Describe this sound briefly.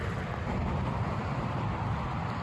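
Wind rushing over a phone's microphone while riding a bicycle: a steady rumble with a hiss that swells and eases.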